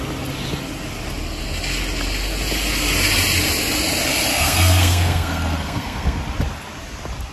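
Tyres hissing on a wet road as a vehicle passes, swelling to a peak about five seconds in and then fading, with low wind rumble on the microphone.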